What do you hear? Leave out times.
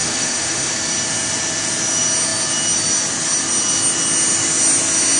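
Gas-fired fluid bed coffee roaster running mid-roast: the steady rush of its air blower and gas burner.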